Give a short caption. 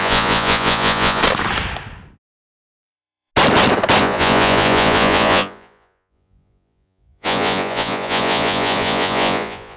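Taurus CT9G2 9mm semi-automatic carbine fired as fast as the trigger allows in a mag dump.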